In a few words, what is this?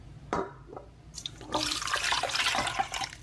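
pouring water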